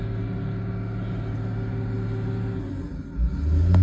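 Diesel engine of a John Deere wheel loader with a snowplow, running steadily in deep snow. About three seconds in it grows louder as it works to rock free.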